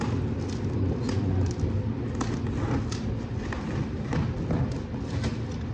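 Plastic parcel wrapping and bubble wrap crinkling and crackling as hands handle it and start cutting it with scissors: irregular sharp crackles, loudest about four seconds in.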